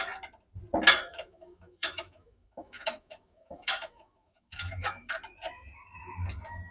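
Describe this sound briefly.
Metal tools clicking, tapping and clinking against the generator's exhaust and steel heat shield while it is being bolted back on, in irregular sharp knocks, some with a brief metallic ring.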